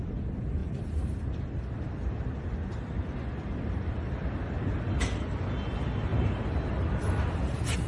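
Steady low rumbling noise picked up on a phone microphone, with a few sharp clicks about halfway through and near the end.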